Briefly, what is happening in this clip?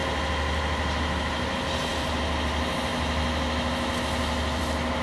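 A crawler crane's heavy diesel engine running steadily under load.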